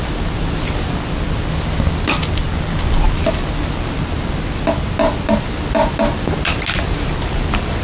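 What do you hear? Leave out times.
Scattered sharp plastic clicks and taps from handling tube-feeding syringes, a feeding-tube valve and plastic measuring jugs.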